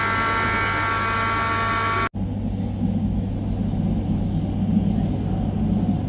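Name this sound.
metro train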